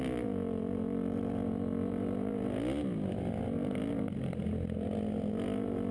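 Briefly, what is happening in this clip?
Sport ATV engine revving up and falling off again and again as the quad is ridden hard, heard close up from the machine itself.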